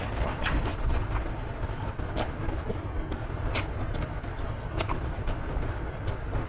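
Close-miked chewing of a mouthful of spicy instant noodles with beef skin and meatballs, mouth closed, with scattered mouth clicks about once a second.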